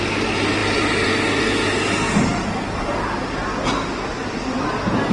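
Steady ambience of a busy indoor food court: a constant low hum with crowd chatter in the background, and one sharp click a little past halfway.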